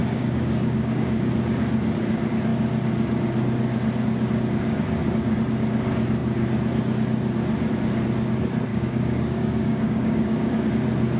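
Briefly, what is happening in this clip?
Austal 40 catamaran fast ferry's diesel engines running at cruising speed of about 30 knots: a loud, steady drone with a few level humming tones over a rush of noise.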